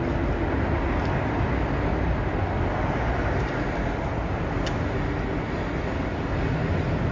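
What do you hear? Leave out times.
Steady low mechanical rumble, with faint small clicks of a cat eating from a stainless-steel bowl.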